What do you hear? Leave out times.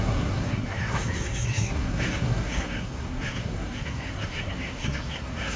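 Eurasian magpies chattering near their nest, giving several short runs of rapidly repeated calls.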